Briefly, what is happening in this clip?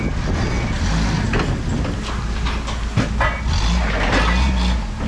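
Propane-powered Toyota forklift running and driving with a load, its engine a low, steady rumble.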